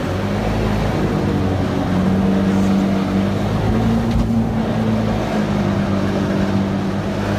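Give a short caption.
Jet boat engine running steadily under way.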